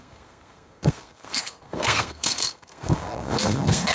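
A quick series of sharp clicks and short swishes, about six of them, starting about a second in after a quiet moment.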